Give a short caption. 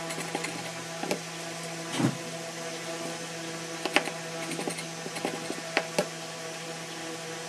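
Kitchen knife and fingers working flaked fried dried fish on a plastic cutting board: scattered light taps and clicks.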